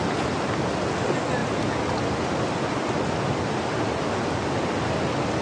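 Steady rush of fast-flowing river water, an even hiss with no change.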